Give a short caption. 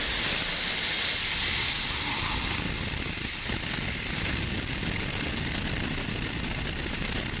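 Helicopter in low flight, heard on board: a loud, steady noise of rotor, engine and rushing air.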